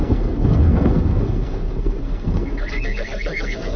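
A horse whinnying near the end, one wavering high call lasting about a second, after a low rumble.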